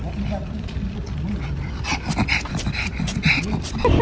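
A small dog sniffing hard at a wall, a rapid run of short quick sniffs in the second half, over faint background voices.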